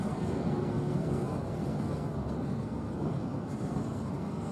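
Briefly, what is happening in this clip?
Freight train rolling past on the rails: a steady rumble of the cars with faint wheel clicks, slowly fading.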